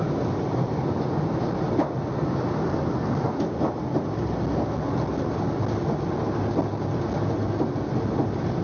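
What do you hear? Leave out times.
Cabin noise inside a B-17 bomber on its landing roll: its Wright R-1820 Cyclone radial engines running, with tyre rumble from the runway, a loud steady drone.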